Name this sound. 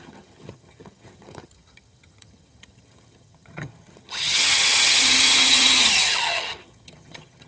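cordless drill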